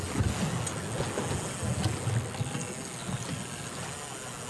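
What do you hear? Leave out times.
Wind buffeting the microphone in uneven gusts over the steady running of a boat's outboard motors at trolling speed.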